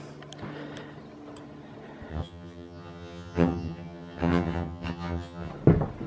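Footsteps on the wooden deck and floorboards of a small hut, a thud every second or less, with a single sharp knock a couple of seconds before them.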